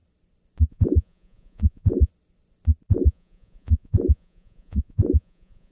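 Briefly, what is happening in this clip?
Heart sounds of mitral valve prolapse: each beat has a low first heart sound, a mid-systolic click.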